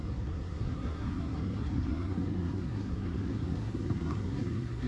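Onboard sound of a BMW K1300R's inline-four engine while riding, its pitch rising and falling with the throttle, over a steady low rumble.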